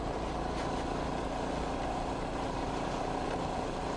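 Honda Lead 125 scooter's single-cylinder four-stroke engine running steadily as the scooter is ridden along a dirt forest track.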